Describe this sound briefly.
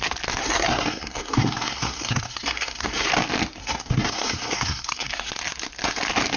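Crinkling and rustling of foil trading-card pack wrappers being handled and opened by hand.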